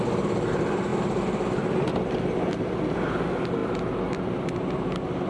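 Sailing yacht's inboard engine running steadily under way, a constant hum, with a few faint clicks.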